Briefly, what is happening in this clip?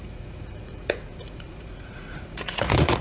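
A few light clicks and knocks of small parts and tools being handled on a workbench.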